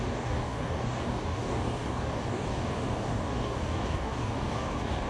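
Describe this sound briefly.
Steady low rushing rumble of river water below a dam, with the faint whir of a spinning reel being cranked to bring in a fish.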